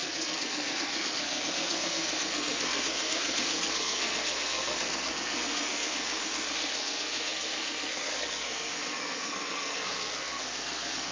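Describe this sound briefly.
1990 Cadillac Sedan DeVille's 4.5-litre V8 idling steadily.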